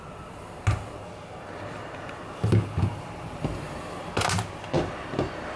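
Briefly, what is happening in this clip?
Groceries set down one at a time on a granite countertop, a bag of rice, a banana, a mandarin, a pepper and a carrot, each giving a short knock or tap, about eight in all at uneven intervals, with quiet room tone between.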